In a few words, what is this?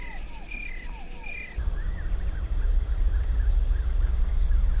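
frog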